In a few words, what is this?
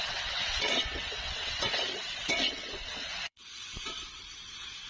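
frying food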